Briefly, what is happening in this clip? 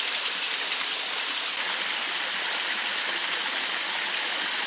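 Mountain river water rushing steadily over rocks, an even hiss of flowing water.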